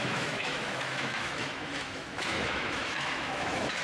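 Ice hockey in an arena: a steady din of rink and spectator noise with sharp clacks of sticks and puck. A loud thud against the boards comes about two and a half seconds in.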